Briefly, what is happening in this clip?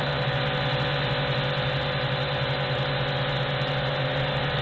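WLToys Q222G quadcopter's motors and propellers whirring steadily in flight, heard close up from the drone's own onboard camera, with a loud whine that wavers slightly in pitch as it manoeuvres.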